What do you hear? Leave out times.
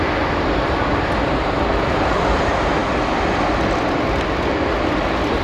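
Jet engines of a South African Airways Airbus A340-600 taxiing, a steady rushing noise that holds level with no change in pitch.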